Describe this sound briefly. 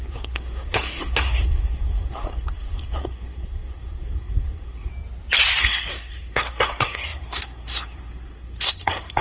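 Gunshots: a string of sharp, unevenly spaced cracks of varying loudness.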